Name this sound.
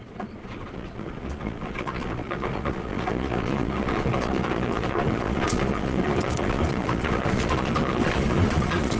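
rain ambience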